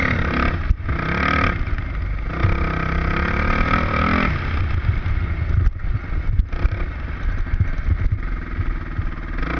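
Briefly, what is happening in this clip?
Dirt bike engine running under load over rough ground, its revs rising and falling repeatedly as the throttle is opened and shut, with a heavy low rumble of wind on the microphone and scattered knocks from the bumps.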